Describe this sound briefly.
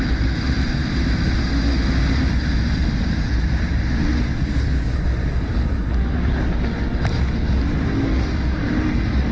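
Race quad's engine running hard under throttle over dirt, loud and steady.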